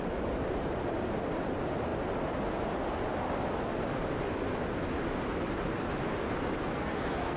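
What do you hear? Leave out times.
Steady rushing noise of storm wind and heavy, breaking sea around a tanker plunging through big waves.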